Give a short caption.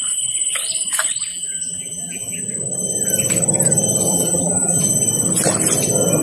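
Birds chirping over a steady high-pitched hum.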